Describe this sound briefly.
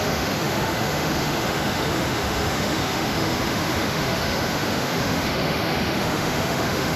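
Steady, dense din of cotton spinning-mill machinery: draw frames running, drafting sliver and coiling it into cans, with other machines in the hall behind.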